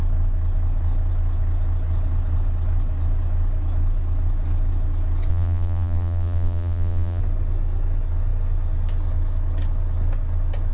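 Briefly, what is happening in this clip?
Mercedes-Benz Actros 1843's V6 diesel engine idling steadily, a constant deep rumble heard from inside the cab. A few faint clicks are scattered through it.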